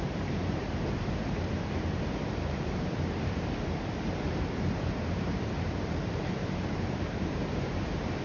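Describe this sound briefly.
A tall waterfall plunging onto rocks and into a fast river: a steady, deep rush of falling water.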